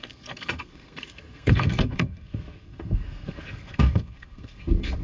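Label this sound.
car door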